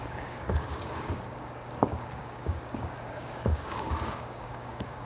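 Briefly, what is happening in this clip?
Batter being folded by hand with a wooden-handled spoon in a glass mixing bowl.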